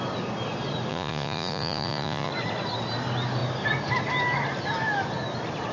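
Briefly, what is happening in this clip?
Forest ambience: several birds chirping and whistling over a steady background hiss.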